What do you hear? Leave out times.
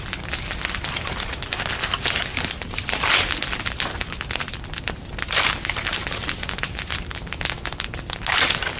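Dry wood crackling, with several sharp snaps standing out from a steady run of fine crackles: a campfire of dry sticks burning while dead branches are gathered and broken for firewood.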